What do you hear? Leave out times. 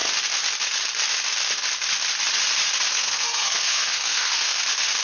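A Judas' belt, a long string of small firecrackers, going off in a rapid, unbroken crackle of bangs.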